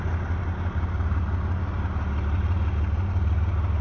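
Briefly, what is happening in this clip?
Diesel freight locomotives, a GE ES44AH leading an EMD SD70M, rumbling at low speed as they draw closer, getting gradually louder.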